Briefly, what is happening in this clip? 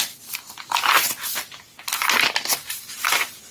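Paper pages of a handmade junk journal being turned one after another by hand: a string of short, irregular papery rustles and flicks with brief pauses between.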